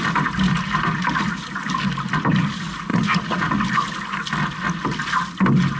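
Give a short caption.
Water rushing and splashing along the float and hull of a six-person outrigger canoe under way, with the crew's paddle blades catching the water stroke after stroke.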